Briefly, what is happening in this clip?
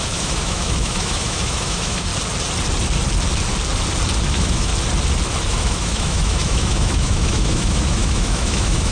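Steady rain falling, a dense even hiss over a strong low rumble.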